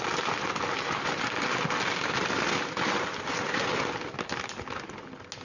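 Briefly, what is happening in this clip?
Clear plastic bag crinkling and crackling as dry pancit canton noodles are tipped out of it into a wok.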